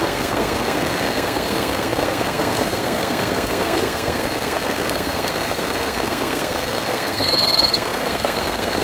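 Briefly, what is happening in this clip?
Steady heavy rain falling, an even hiss.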